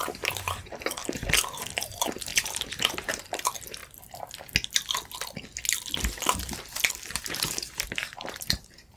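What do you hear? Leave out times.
Close-miked eating sounds.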